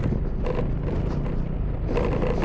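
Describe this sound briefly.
Yamaha Aerox 155 scooter ridden over a rough, rocky off-road track: the engine runs under a constant clatter and scrape of the tyres and body over loose stones.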